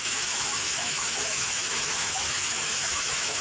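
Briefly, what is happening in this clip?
Three sets of four harsh, crow-like caws, evenly spaced, over a steady hiss of running water.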